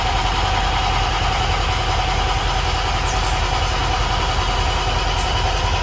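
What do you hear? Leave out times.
Steady engine hum running evenly at idle, with no distinct knocks or changes.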